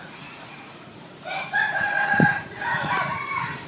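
A junglefowl rooster crowing once, a call of a little over two seconds starting about one and a half seconds in.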